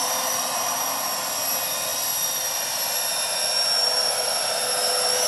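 Electric ducted fans and wing lift fans of an RC VTOL jet model at hover power: a steady high whine over a rush of air, holding nearly one pitch.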